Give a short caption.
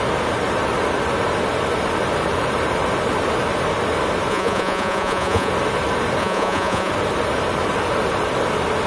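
Cessna 152's four-cylinder Lycoming piston engine and propeller running steadily in flight, a continuous drone heard from inside the cockpit.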